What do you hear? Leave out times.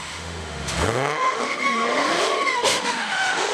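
2015 Dodge Charger SRT Hellcat's supercharged 6.2-litre Hemi V8 revving up and down over and over during a burnout, the spinning rear tires squealing.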